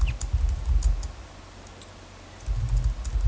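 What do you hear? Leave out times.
Computer keyboard typing in quick bursts of keystrokes.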